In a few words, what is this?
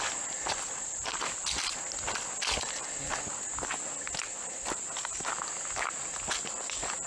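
footsteps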